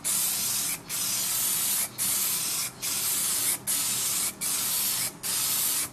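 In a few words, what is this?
spray can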